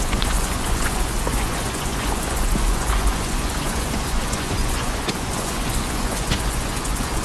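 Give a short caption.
Heavy rain with a steady hiss and scattered drop ticks.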